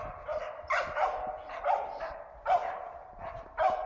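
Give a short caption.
Bedlington terrier barking at a wild boar it is holding at bay, in fast, nearly continuous strings of barks.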